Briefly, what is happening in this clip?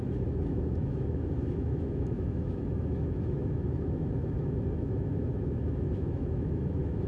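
Cabin noise of an Airbus A319 climbing after takeoff: the jet engines and the air rushing past the fuselage make a loud, steady, low rumble that does not change.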